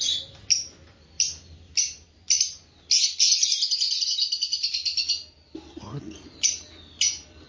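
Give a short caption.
Lovebirds chirping.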